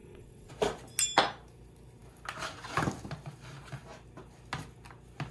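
Irregular clicks and clinks of old seat belt retractors, metal brackets and a hand tool being picked up and handled on a workbench.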